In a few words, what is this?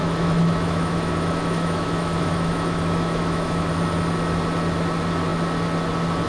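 hum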